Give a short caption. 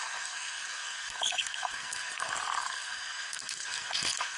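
Twist-on plastic wire connectors being screwed onto stripped copper wire ends, giving a run of small squeaks and clicks as the wires are handled and twisted together.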